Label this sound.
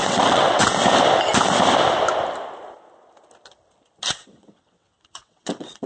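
shotgun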